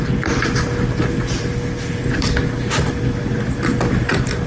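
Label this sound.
cat claws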